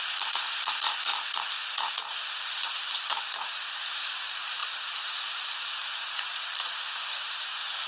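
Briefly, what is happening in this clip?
Great spotted woodpecker pecking at seeds on a wooden feeder tray.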